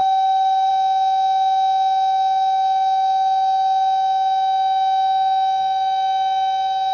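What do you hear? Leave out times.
Metal Chladni plate driven by a tone generator, sounding one steady high-pitched tone with overtones and no change in pitch.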